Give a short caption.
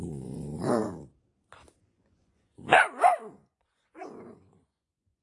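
Golden retriever puppy play-barking and growling.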